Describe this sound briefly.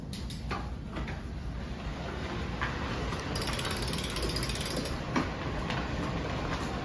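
Drift trike rolling across a hard floor.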